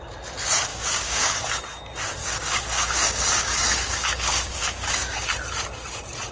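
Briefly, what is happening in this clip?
Dry leaf litter and twigs rustling and scraping, with many small crackles, as a metal detector coil is swept low over the forest floor and a person shifts among fallen branches.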